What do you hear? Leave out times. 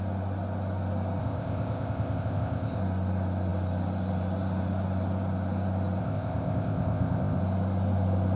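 Diesel engine of a loaded Mitsubishi Fuso dump truck pulling steadily up a long steep climb, a steady low drone that grows louder as the truck draws near.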